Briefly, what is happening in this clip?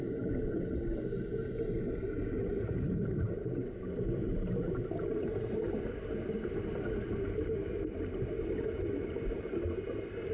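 Muffled underwater sound from a diving camera: a steady low rumble and hum, with short bursts of bubbling from scuba regulator exhalations.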